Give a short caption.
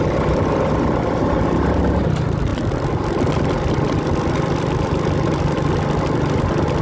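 Motorcycle engine running steadily on the move.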